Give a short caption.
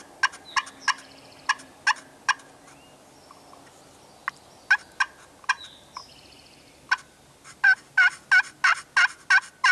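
Turkey yelping.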